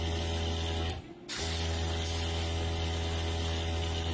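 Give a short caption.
Airbrush spraying nail paint with a steady hiss of air, over the steady hum of its small air compressor.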